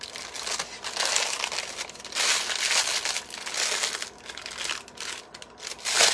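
Clear plastic piping bag crinkling in irregular bursts as it is filled with a spoon, squeezed down and twisted closed.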